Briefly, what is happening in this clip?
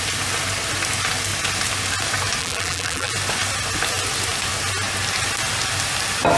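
Hot oil sizzling steadily in a saucepan as diced red radish goes in on top of fried onion, tomato and crushed ginger-garlic.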